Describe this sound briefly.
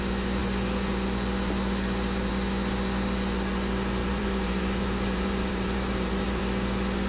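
Steady drone of plant-room machinery: a constant low hum with a thin, steady high whine over it, unchanging throughout.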